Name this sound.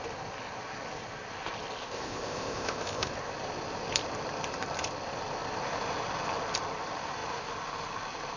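cooking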